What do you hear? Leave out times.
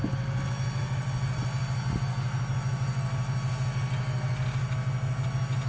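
Off-road vehicle's engine running steadily, a deep drone of fast even pulses.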